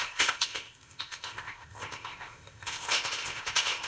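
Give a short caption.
Irregular rattling and clicking over a steady low hum.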